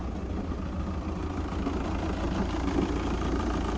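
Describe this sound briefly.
VW Golf 5's 2.0 TDI BKD four-cylinder diesel engine idling steadily.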